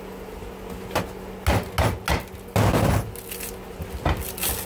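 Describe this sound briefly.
A string of irregular sharp metal knocks and clanks as a dishwasher motor's copper-wound stator is struck and pried against a steel bench vise with a screwdriver to strip out the windings. A faint steady hum runs underneath.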